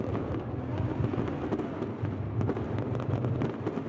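Fireworks display going off continuously: many sharp pops and bangs in quick succession over a dense, steady crackle.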